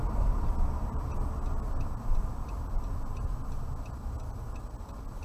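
A car's turn-signal indicator ticking evenly about twice a second, starting a second or so in, over the steady low rumble of the car's engine and tyres on the road, heard inside the cabin.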